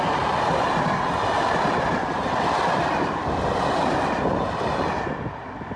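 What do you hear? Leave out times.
An FS class E652 electric locomotive sounds two short horn blasts, the loudest sounds here.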